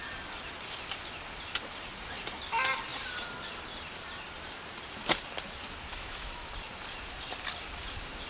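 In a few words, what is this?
poultry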